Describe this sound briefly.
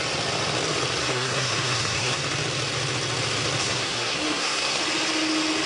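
Handheld electric mixer running steadily, its twin wire beaters whisking a thin liquid cake batter in a stainless steel bowl.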